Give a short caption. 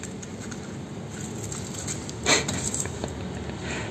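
Scattered light taps, scrapes and rustles of a kitten batting and grabbing at a string-hung ball on a tiled floor under a wooden chair.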